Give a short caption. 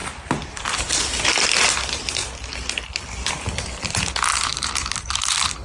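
Siberian kittens crunching dry kibble from a plastic treat-ball feeder: irregular bites and chewing.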